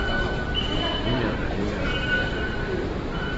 Banqiao Station, New Taipei City - walking in the MRT station
walking in the MRT station
New Taipei City, Taiwan, 30 September 2015